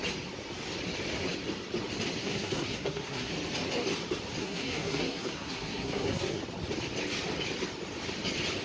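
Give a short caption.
Indian Railways BCNA covered freight wagons rolling slowly past. Their steel wheels clatter steadily over the rail joints.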